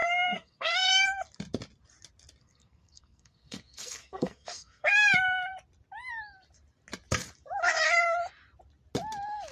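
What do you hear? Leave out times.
Domestic cat yowling in drawn-out wails, about six calls.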